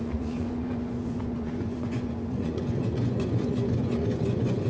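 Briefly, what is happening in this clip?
Long wooden stick stirring thick cornmeal millas batter in a heavy cauldron, a soft continuous rubbing scrape as it is worked over and under to keep it from sticking.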